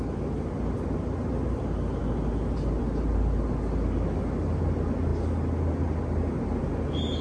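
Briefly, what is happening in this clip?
Casablanca Halogen Star ceiling fan running with five blades: a steady low motor hum under the whoosh of air moving off the blades.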